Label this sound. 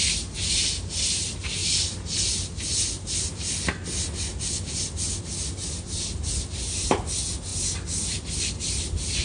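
scrub brush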